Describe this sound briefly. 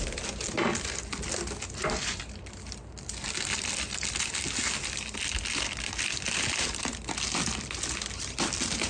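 Plastic shrink wrap crinkling and tearing as it is pulled off a backgammon board.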